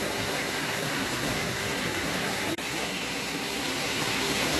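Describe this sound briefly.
Mountain stream rushing over rocks: a steady, loud wash of white water.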